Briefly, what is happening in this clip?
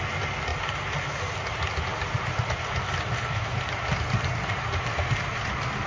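Hornby OO gauge Midland Pullman HST model train running on the layout: the sound decoder's diesel engine sound plays over a steady low rumble and a constant thin whine, with frequent small clicks from the wheels over rail joints and points.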